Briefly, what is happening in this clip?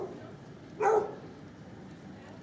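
A dog barking in repeated bursts of a few short barks.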